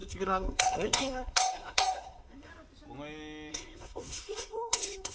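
Steel machete blades clinking and ringing as they are sharpened and handled, with sharp metallic clicks throughout and one blade ringing out for about a second. Brief voices come in near the middle and end.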